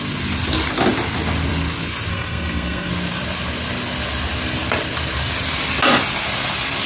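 Stir-fried oncom and bean sprouts sizzling steadily in a wok while a spatula scoops them onto a plate, with a few short scrapes and clacks of the spatula, the loudest about five and a half seconds in. The sound cuts off abruptly near the end.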